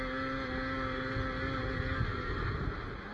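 A 500 cc two-stroke snowmobile engine running hard at a steady high pitch, with track and snow rumble underneath. About two-thirds of the way through the note drops away as the throttle eases off, and it climbs again briefly near the end.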